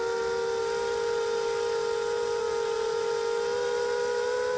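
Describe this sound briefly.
Electric motors and propellers of a small FPV drone whining steadily, heard from its onboard camera.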